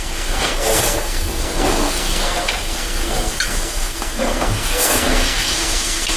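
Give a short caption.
Busy commercial kitchen: a steady hiss over a low hum, with a few sharp clinks and knocks of a spoon against a sauté pan and a plate as food is stirred and plated.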